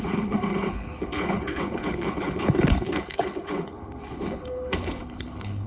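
Receipt printer at a post office counter running, with a steady mechanical hum and rapid clicking. A single thump comes about three seconds in.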